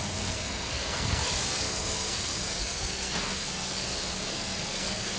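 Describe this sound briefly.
Superior Sidetrac 700 touch-free car wash spraying water, a steady hiss of spray with a low hum underneath.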